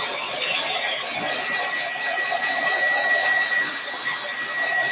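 Hand-held hair dryer running steadily on wet chalk paint: a high, even whine over the rush of air.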